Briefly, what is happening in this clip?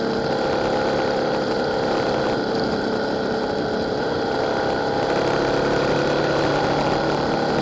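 Yamaha Tracer 7's 689 cc parallel-twin engine running at a steady cruise, its note drifting slightly up and down over a constant haze of wind and road noise.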